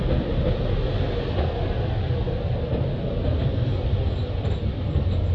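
A steady low rumble with a broad hiss over it, unchanging in level.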